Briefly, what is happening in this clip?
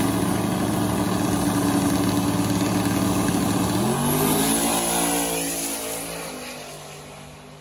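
Turbocharged New Edge Mustang GT's 4.6-litre two-valve V8 launching at full throttle down the drag strip, its revs climbing and dropping back at each upshift as it pulls away and fades.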